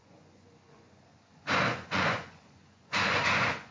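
A person's breathy sighs: two short puffs of breath about two seconds in, then two louder ones a little over three seconds in, each puff lasting about a third of a second.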